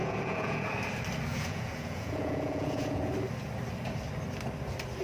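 Ringback of an outgoing smartphone call playing faintly through the phone's speaker: a few steady tones that shift in pitch about once a second while the call rings out unanswered.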